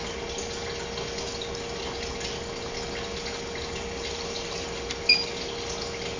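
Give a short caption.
Steady low-level room tone.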